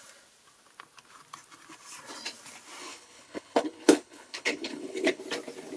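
Clear plastic cutting plates are handled with faint rustles, then two sharp plastic clicks about three and a half seconds in as the plate-and-die sandwich is set down. A steady low hum with small clicks follows: the Gemini Midi electric die-cutting machine starting to feed the sandwich through.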